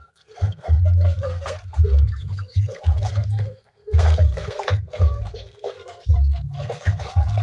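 Water poured from a cup splashing and dripping into a plastic basin as hands are rinsed, in short patches. Under it runs an irregular low rumble in bursts.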